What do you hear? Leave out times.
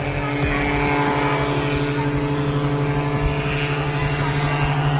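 Paramotor engine and propeller running steadily in flight, an even pitched drone.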